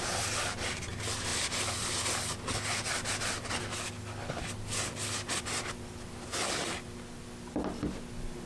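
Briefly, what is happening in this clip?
Blue shop towel rubbing a wax-and-oil wood conditioner into small walnut blocks: cloth scrubbing on wood in bursts of quick strokes with short pauses between.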